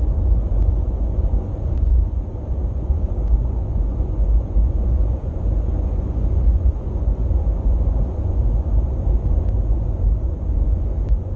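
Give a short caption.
Steady road and engine rumble of a car driving, heard from inside the cabin through a dashcam microphone, with no sudden events.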